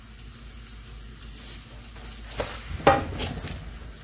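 Meat and onions sizzling faintly in a metal pot while a wooden spoon stirs them, scraping and knocking against the pot a few times in the second half, loudest about three seconds in.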